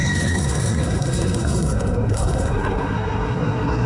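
A heavy low rumble slowly dying away, with a few faint steady ringing tones above it: a trailer sound-design boom's long tail.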